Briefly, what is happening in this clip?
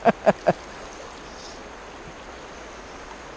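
Creek water flowing steadily, a constant rush.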